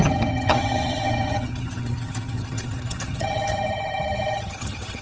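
Phone ringing with a warbling two-tone ring: one ring of about two seconds, a pause, then another ring about three and a half seconds in. A low hum sounds underneath and stops near the second ring.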